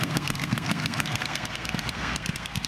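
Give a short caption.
Sustained battle gunfire from blank-firing rifles and machine guns, many shots overlapping in a constant, irregular crackle with bursts of automatic fire.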